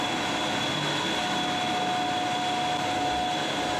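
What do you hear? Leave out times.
Vacuum cleaner running steadily, its metal wand and hose over a bare concrete floor.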